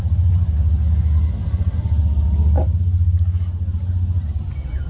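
Wind buffeting the microphone: a loud, uneven low rumble, with a short click near the middle.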